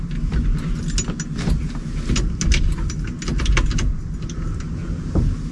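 Keys jangling on their ring and small metal clicks as a new ignition lock cylinder, key inserted, is pushed and turned into its seat in a Chevy C10 steering column. The clicks come scattered and irregular.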